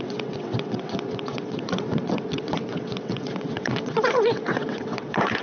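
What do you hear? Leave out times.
Footsteps on wooden boardwalk planks, an uneven run of light knocks over a faint steady hum.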